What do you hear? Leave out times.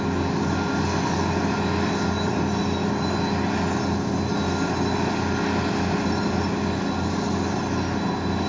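Several large hydraulic crawler excavators working together: diesel engines running under load with hydraulics working the booms and grabs, a steady mechanical drone with a high whine over it.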